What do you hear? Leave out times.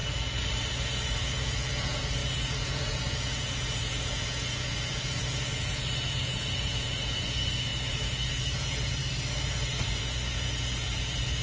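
Oxy-acetylene torch with a rosebud tip burning steadily as it heats a brazed copper refrigerant-line joint to unsolder it.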